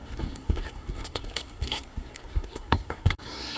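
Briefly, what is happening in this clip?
A metal spoon clinking and scraping against a stainless steel pot while grated taro is mixed.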